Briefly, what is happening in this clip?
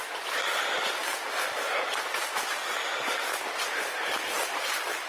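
Footsteps at a steady walking pace on a stony track strewn with fallen leaves.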